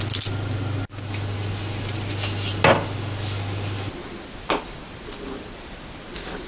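A few sharp clicks and light taps from a metal cookie cutter and baking tray being handled, with a faint steady hum behind them. About four seconds in, the hum stops and a crisp baked biscuit clicks as it is set down on a wooden board.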